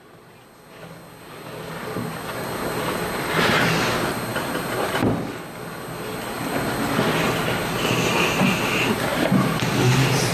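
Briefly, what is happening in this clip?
Putty knife scraping and pressing wood filler into the joints of a small pine box, with light knocks and handling of the wood pieces.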